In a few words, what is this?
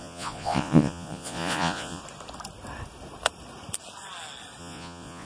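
water splash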